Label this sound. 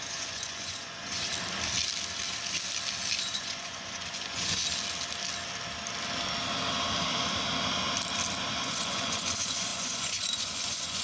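vacuum cleaner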